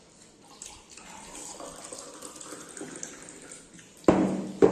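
Water poured from a plastic jug into a glass, a soft steady splashing trickle, then two loud thuds about half a second apart near the end.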